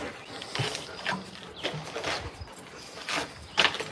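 Alaskan Malamute puppies moving about at close range: a handful of faint, short, scattered noises, the loudest near the end.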